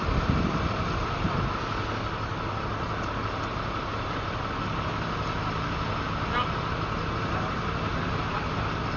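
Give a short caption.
Engines running steadily at a road-crash rescue, from fire engines and the power unit driving the hydraulic rescue tools, with a constant high whine and the voices of the crew.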